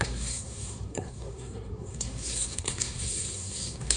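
Cardboard box being handled and rubbed by hand, with a few light clicks and knocks, the sharpest about four seconds in, over a steady low hum.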